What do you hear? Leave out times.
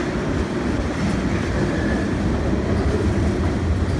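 Freight train cars, mostly tank cars, rolling past: a steady rumble and clatter of steel wheels on the rails, with a few short sharp high-pitched noises from the wheels now and then.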